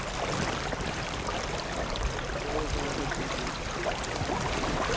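Creek water running steadily, getting a little louder near the end.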